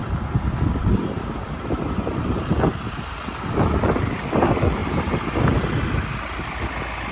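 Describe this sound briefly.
Steady low hum.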